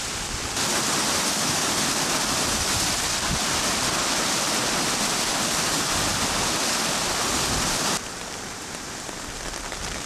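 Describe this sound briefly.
A river in flood, fast brown water rushing over rapids and a weir, heard as a steady rushing noise.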